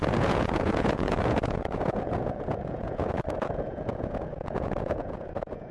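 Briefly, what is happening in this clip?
Wind rushing and buffeting over the fairing-mounted camera of a Zongshen electric racing motorcycle at speed, with the electric motor's faint whine underneath.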